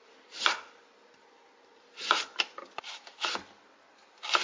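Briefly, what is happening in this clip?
Chef's knife chopping a Korean radish on a wooden cutting board: about a dozen sharp knife strokes through the board, cutting the radish into finger-sized sticks.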